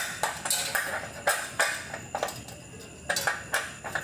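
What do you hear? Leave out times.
Metal hand tools clinking, knocking and scraping against the compressor's steel base and mounting bolts in a quick, irregular run of sharp clicks, as the compressor is worked loose from its mounting.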